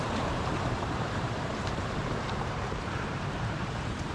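Floodwater rushing across a muddy mountain-bike trail in a steady, continuous rush.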